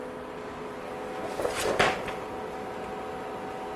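Steady hum of the powered-up CNC knee mill, with several steady tones and a higher one joining about a second in. Brief paper rustle and knock about two seconds in as the manual is lifted off the mill table.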